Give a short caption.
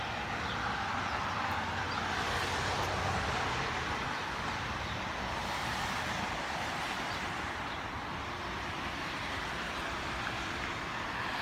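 Street traffic.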